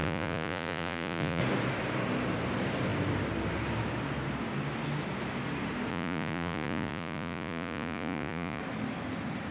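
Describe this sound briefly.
Road traffic noise.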